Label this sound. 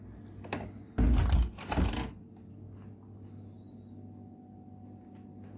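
knocking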